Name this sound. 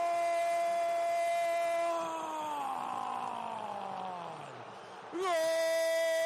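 human voice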